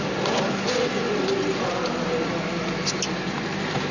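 The engine of a homemade off-road vehicle running steadily as it pushes through snowy brush, with a few short sharp knocks; the loudest comes about three seconds in.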